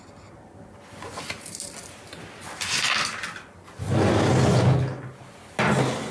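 Kit items being handled and set down on a table: light clinks and rustles, a sliding rub lasting about a second around four seconds in, then two sharp knocks near the end.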